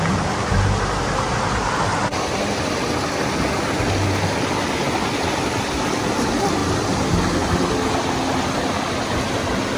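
Steady rush of flowing water from a mountain stream, cutting off abruptly near the end.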